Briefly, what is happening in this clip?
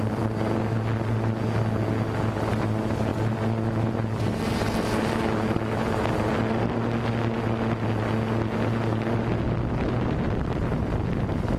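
DJI Phantom 2 quadcopter's motors and propellers buzzing steadily in flight, heard from on board, with wind rushing over the microphone.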